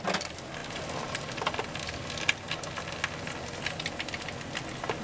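Egg and bread frying in bacon grease in a cast iron skillet: a steady sizzle with scattered crackles and pops, the sharpest just after the start.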